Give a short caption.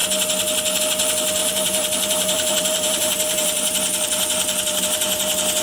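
Straight parting tool cutting a groove into the side grain of a spinning bowl blank on a wood lathe under steady, consistent pressure: an even cutting noise over a steady tone from the running lathe.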